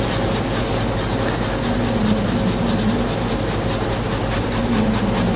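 Peeled fresh ginger grated on a fine metal rasp grater: a soft, steady scraping in quick repeated strokes.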